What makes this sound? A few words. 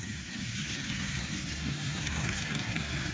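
diesel locomotive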